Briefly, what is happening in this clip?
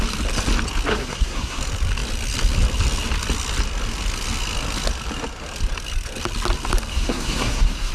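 Silverback mountain bike riding over rough trail: tyre noise with constant rattling and knocks from the bike, over a heavy rumble of wind on the microphone.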